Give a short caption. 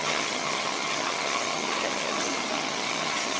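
Graco airless sprayer running steadily as white coating is sprayed onto a wall: a constant spray hiss over the machine's mechanical running.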